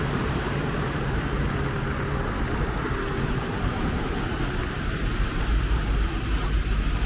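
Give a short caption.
Road traffic in the rain.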